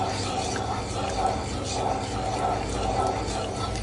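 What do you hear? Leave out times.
Wooden spoon stirring and scraping through a thin sauce in a nonstick frying pan, a steady rubbing sound over a faint low hum.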